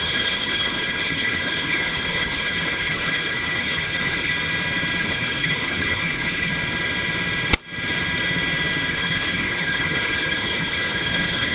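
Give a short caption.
UH-60 Black Hawk helicopter flying, first a rushing rotor noise.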